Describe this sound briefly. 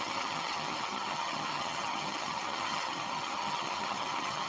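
MAP gas torch burning steadily, its flame held on a hex bolt head to heat it red hot.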